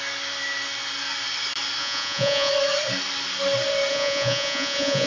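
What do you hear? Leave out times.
CNC router spindle running steadily while a 90-degree V bit carves a star into a wooden board.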